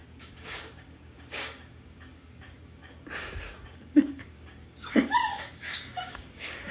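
Husky puppy sniffing in a few quiet puffs, then from about halfway giving a handful of short whines and yips, the loudest with a sliding pitch. The owner reads the calls as frustration at not being able to hit the door stopper.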